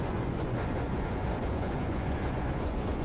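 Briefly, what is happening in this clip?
Motorcycle riding at speed: the engine runs steadily under heavy wind rush on the microphone.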